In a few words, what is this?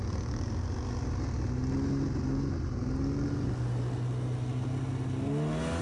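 snowmobile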